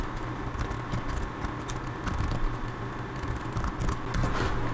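Computer keyboard typing: irregular key clicks as a line of numbers and brackets is entered, with a louder keystroke a little over four seconds in.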